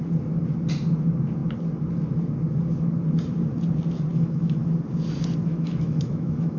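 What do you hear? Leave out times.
Steady low hum with scattered light clicks and taps as a small FPV drone and its parts are handled at a work desk.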